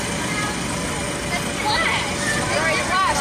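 Steady low rumble and hum of an inflatable slide's electric blower fan running. Children's voices call out over it in the second half.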